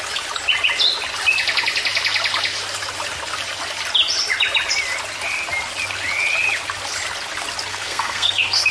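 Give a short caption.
Small songbirds singing.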